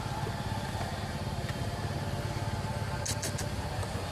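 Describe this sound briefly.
Steady low hum of a motor vehicle engine running.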